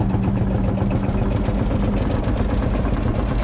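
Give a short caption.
1948 Field Marshall Series 2's 5.1-litre single-cylinder two-stroke diesel engine running steadily as the tractor drives slowly, with a rapid, even beat from its single cylinder.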